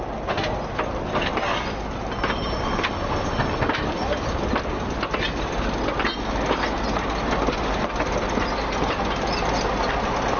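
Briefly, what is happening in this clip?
Narrow-gauge 'Planet' diesel locomotive's engine running steadily.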